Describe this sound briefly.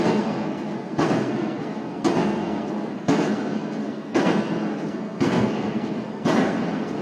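Pile driver hammering a pile.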